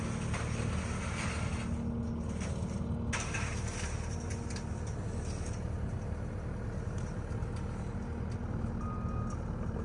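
Diesel engine of a New Holland compact track loader running steadily as it carries a load of steel fence panels, with two short back-up alarm beeps near the end.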